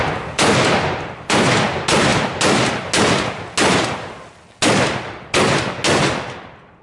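.50 BMG rifle firing a rapid string of about ten heavy shots, roughly half a second to a second apart, each with a long ringing tail. The shooting stops about five and a half seconds in and the last shot fades away.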